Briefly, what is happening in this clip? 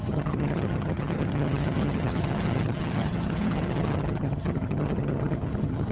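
DJI Phantom quadcopter's motors and propellers humming steadily as picked up by its onboard camera, with wind buffeting the microphone. The hum's pitch wavers slightly as the motors change speed.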